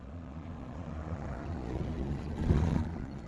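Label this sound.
vehicle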